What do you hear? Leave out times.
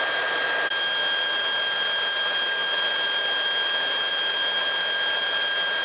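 Truck-mounted compressor running steadily with a constant high whine over a rush of air, pressurizing the tank trailer to blow its load out through the discharge hose.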